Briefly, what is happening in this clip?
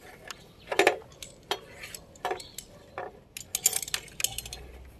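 Metal hardware clinking and rattling in irregular clusters of sharp clicks as it is handled: the carabiners and hooks of a cable installer's climbing and tool gear while he works at height.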